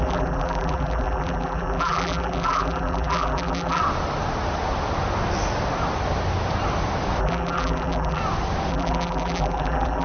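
A crow cawing four times in a quick, evenly spaced series, then a few fainter calls, over a steady background rush. Near the end a faint steady tone comes in.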